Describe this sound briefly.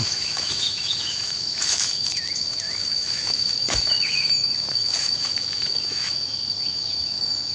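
A steady, high insect drone, one unbroken tone, under the footsteps of a walker in sandals on a rocky, overgrown trail, with rustling of brushed vegetation.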